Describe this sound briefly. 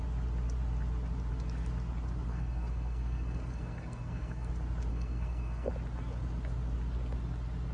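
Steady low rumble and hum of kitchen background noise beside a wok on a gas stove.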